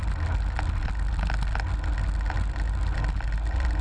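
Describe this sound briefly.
Steady wind buffeting on a bike-mounted action camera's microphone, with tyre and road rumble from a cyclocross bike being ridden.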